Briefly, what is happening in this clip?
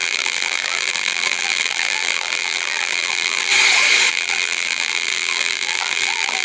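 Warco Super Mini Lathe with brushless motor running, spinning its chuck while centre-drilling a brass rod.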